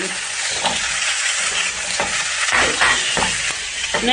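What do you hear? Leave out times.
Potato wedges frying in oil in a pot, sizzling as they are stirred and scraped with a silicone spatula.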